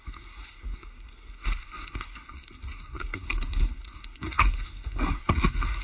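Water splashing and slapping against a plastic fishing kayak, with irregular knocks and thuds on the boat and a constant low rumble; the knocks and splashing grow busier and louder in the second half.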